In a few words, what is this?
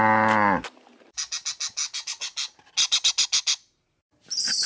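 cow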